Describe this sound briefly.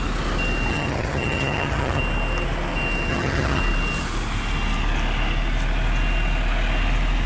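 Scania S500 truck reversing with its semi-trailer: the reversing alarm beeps in a steady on-off pattern over the low, steady running of its 13-litre straight-six diesel engine.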